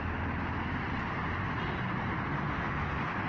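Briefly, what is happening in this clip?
Steady road traffic.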